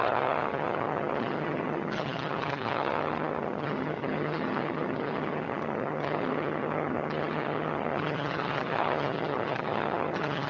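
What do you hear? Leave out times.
Heavy naval gunfire and shell explosions in a continuous din of battle, with louder single blasts now and then.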